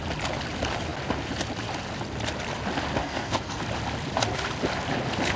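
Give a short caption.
Water sloshing and splashing around a kayak on open water, with frequent small sharp splashes and a steady rumble of wind and water.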